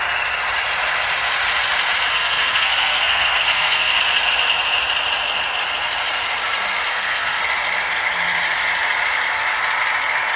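HO scale model train rolling past close up: a steady rattle of metal wheels on the rails along with the locomotive's running gear, a little louder in the middle as the locomotive goes by.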